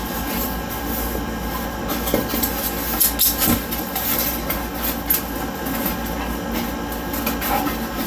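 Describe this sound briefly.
Rigid foam board panel being pushed and fitted into a table saw's steel cabinet: scraping and rustling of foam against metal, with scattered knocks and clicks.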